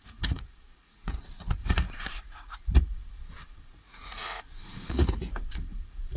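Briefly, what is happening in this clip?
A homemade rubber-sheet cat flap being pushed and handled, giving irregular scraping and rustling with scattered knocks.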